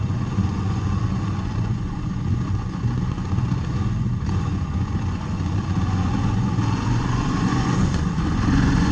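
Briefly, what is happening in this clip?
A motorcycle engine running while it is ridden along a village road, under steady wind and road noise.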